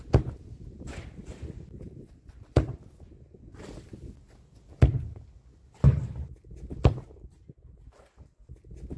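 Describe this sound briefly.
Football being kicked hard again and again.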